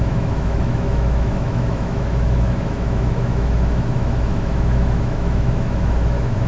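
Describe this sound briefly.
Steady low hum of a room air-conditioning unit running, an even drone with a buzzy edge that doesn't change.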